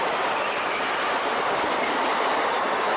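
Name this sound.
steam train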